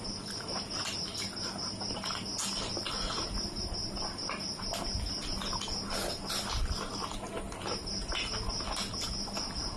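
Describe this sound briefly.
Eating by hand: chewing and mouth smacks, with fingers squishing and mixing rice and curry on metal plates, heard as irregular soft clicks and crackles.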